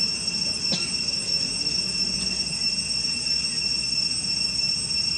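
Insect chorus: a steady high-pitched drone that holds an even pitch throughout, with a couple of faint ticks about a second in and near the end.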